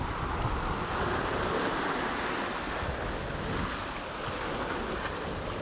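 Sea surf washing and breaking over shore rocks, with wind buffeting the microphone in a low rumble.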